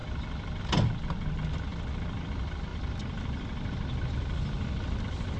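Yamaha 115 outboard motor idling steadily, with a single sharp knock about half a second in.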